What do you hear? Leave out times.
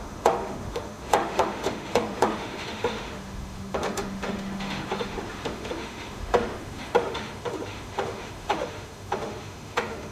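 Screwdriver working the screws of a smoker's metal door latch: irregular small clicks and knocks as the tip catches and turns in the screw heads. Crickets chirr steadily behind.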